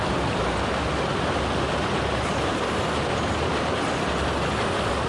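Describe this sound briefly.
Steady rushing of a shallow mountain stream, an even, unbroken noise.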